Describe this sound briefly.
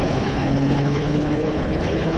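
Raket 120 single-cylinder two-stroke kart engine running hard.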